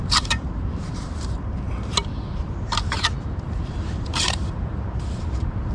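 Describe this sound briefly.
Steel trowel scraping and tapping against wet rapid-set concrete and the mixing bucket: about a dozen short, sharp strikes, over a steady low rumble.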